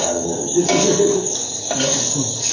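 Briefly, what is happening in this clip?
A metal spatula stirring in a wok, with a few light taps and scrapes, under faint background voices.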